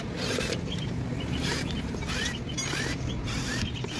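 Cordless drill-driver running in short start-stop bursts, backing screws out of a plastic toy steering housing.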